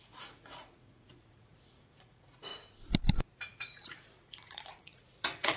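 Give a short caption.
Small porcelain tea cups clinking and scraping on a metal tray as they are set down and slid.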